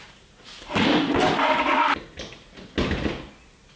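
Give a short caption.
Handling noise from a 3D-printed plastic LED frame and its wiring being worked on at a table.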